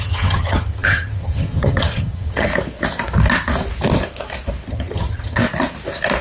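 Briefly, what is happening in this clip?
Plastic sheeting crinkling and a thin clear plastic mold tray clicking and flexing as gloved hands press damp crystal-kit powder paste into it, in scattered small crackles and taps.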